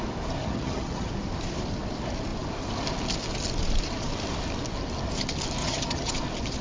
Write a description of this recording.
Wind in dry leaves in the bus in the middle of the ambit of the Monastery of Dominicans at Old Town.